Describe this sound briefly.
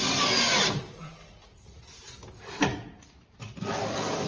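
Cordless drill-driver driving screws through metal telescopic drawer slides into an MDF cabinet side.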